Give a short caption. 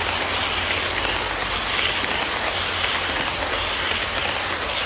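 HO scale model passenger cars rolling past on sectional track: a steady rattling hiss of small metal wheels on the rails.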